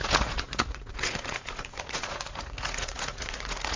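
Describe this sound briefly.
Paper bags being crinkled and crumpled: a continuous run of dense, crisp crackling.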